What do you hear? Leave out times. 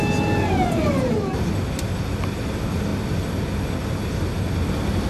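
Steady low roar of an Airbus A380 cabin during descent.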